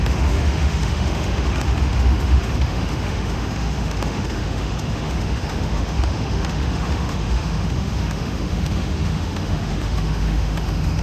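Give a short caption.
Steady rain falling on wet paving, an even hiss of patter with a low rumble underneath.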